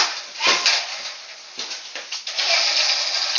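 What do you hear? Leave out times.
Skateboard on a concrete floor.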